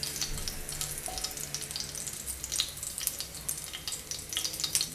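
Cut dried red chillies frying in a little oil in a nonstick kadai: a steady sizzle with scattered small pops and crackles.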